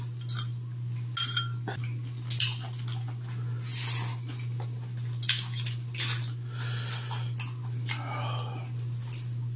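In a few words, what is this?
cutlery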